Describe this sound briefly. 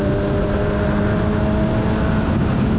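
Sport motorcycle engine running steadily at freeway cruising speed, its pitch drifting slowly up and back down, under a heavy rush of wind noise.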